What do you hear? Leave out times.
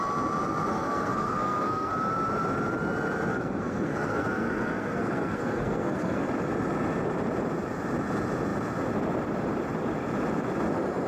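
Wind rushing over a helmet-mounted camera's microphone on a moving electric bike. Under the wind.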